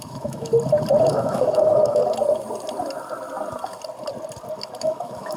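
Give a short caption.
Scuba diver breathing through a regulator underwater.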